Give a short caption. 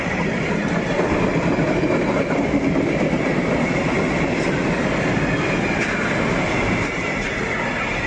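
Freight train of tank wagons rolling past close by behind a Bombardier TRAXX class 186 electric locomotive. Its wheels make a steady rumble with a clickety-clack over the rail joints.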